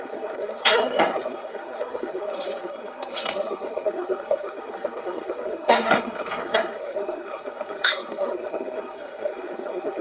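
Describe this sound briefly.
An Aucma 660 W tilt-head stand mixer running steadily, its motor giving a constant whine as the beater works flour and fruit into batter.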